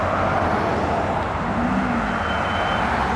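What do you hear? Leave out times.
Sports car engines driving past and accelerating away.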